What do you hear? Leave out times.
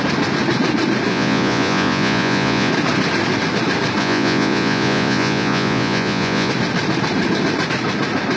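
Steady running noise of a moving train, its wheels rolling on the rails.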